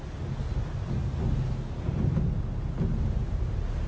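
A large waterfall's heavy flow of falling water: a loud, steady, deep rumble with spray hiss above it.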